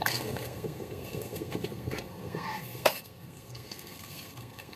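Wood fire crackling in a chulha under an iron kadhai of hot oil, with a few sharp pops, the loudest about three seconds in.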